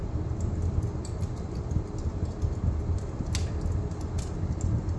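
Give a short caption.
Wood fire in a fireplace crackling: irregular small ticks and snaps of burning logs.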